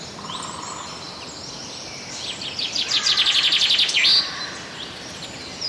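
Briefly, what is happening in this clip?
Birds chirping and singing in high, rapid trills throughout.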